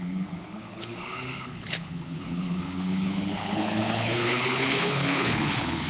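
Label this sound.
motorcycle engine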